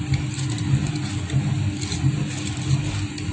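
Steady low rumble with a faint continuous hum underneath, with no distinct clicks or knocks.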